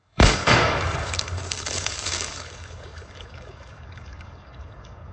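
A 258-grain hollow-point slug from a .50 calibre airgun strikes a plastic water jug with a single sharp crack. Water then splashes and gushes out of the holed jug, fading over about two seconds.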